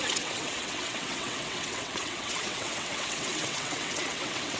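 Steady wash and splashing of pool water stirred by a swimmer's backstroke arms and kicks.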